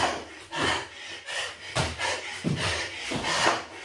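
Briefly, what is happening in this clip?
A man panting hard through hands-off burpees.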